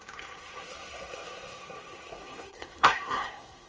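Alder-leaf dye liquid poured in a steady stream from a stainless steel pot into an enamel saucepan for about two and a half seconds, then a single metal clunk as the pot is set down.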